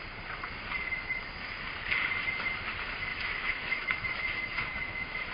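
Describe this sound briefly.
Night-time rainforest ambience picked up by a trail camera: a steady high-pitched insect drone over hiss, with a few brief rustles.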